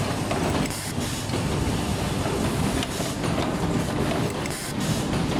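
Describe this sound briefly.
Pneumatic cable-processing machine running.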